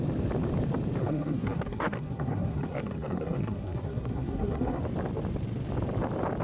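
Motorbike riding along a rough dirt road: the engine running under steady wind buffeting on the microphone, with frequent small knocks and rattles, the loudest about one and a half seconds in.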